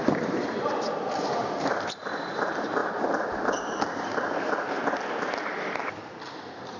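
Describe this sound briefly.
Table tennis balls clicking sharply off bats and tables, from several rallies at once in a large echoing sports hall, over a steady hubbub of many voices.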